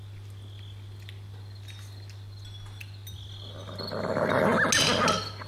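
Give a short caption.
Small clinks of tableware over a faint, high, steady chirr.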